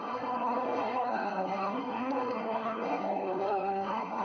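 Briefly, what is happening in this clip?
Church tower bells change ringing: a ring of bells, each swung by a bell rope, struck one after another in a steady, even rhythm, their tones overlapping.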